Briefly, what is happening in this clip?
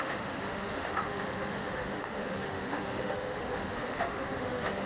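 Hitachi ZX870 excavator's diesel engine running steadily under hydraulic load, with irregular metallic clanks and rattles from its clamshell grab as it works mud.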